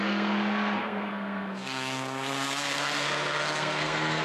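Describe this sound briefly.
Several race car engines at full throttle, rising in pitch and changing up through the gears again and again as the cars pass in turn and climb away.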